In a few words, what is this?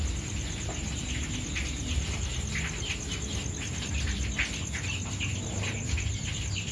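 cat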